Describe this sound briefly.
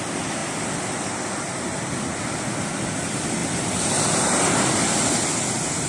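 Heavy monsoon surf breaking on a sandy beach.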